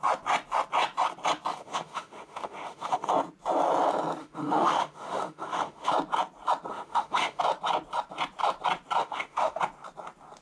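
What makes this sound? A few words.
scratch stylus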